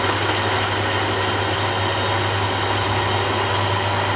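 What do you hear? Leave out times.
Clicks and knocks as a plastic blender jar is lidded and set on its base.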